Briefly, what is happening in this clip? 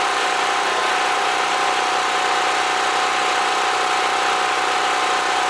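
Generator engine running steadily: a loud, constant drone with a steady whine and hiss that never changes.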